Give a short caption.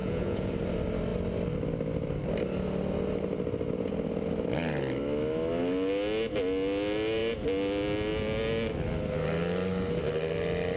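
Dirt bike engine under hard acceleration, its pitch climbing through each gear and dropping back at every upshift, several times over, with wind rushing over the microphone at riding speed.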